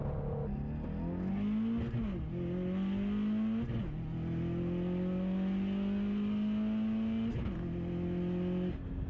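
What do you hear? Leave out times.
Turbocharged Subaru STI flat-four with a rotated turbo kit and Cobb cat-back exhaust, pulling hard through the gears: loud.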